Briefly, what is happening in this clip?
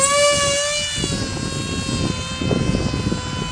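Small 1806-size, 2218 KV brushless motor spinning the propeller of a foam-board flying wing at a hand launch.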